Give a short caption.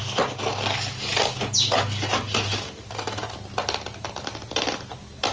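Scissors snipping irregularly through patterned scrapbook paper, fussy cutting around a printed flower, with the sheet rustling as it is turned.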